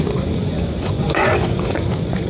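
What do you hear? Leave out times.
Close-up eating sounds: a metal spoon clinking and scraping on a plate, chewing, and crisp bites of a crunchy fried snack.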